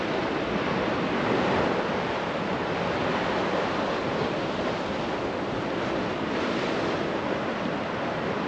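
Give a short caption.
Small sea waves washing against a rocky shoreline, mixed with wind: a steady, even hiss that swells a little now and then.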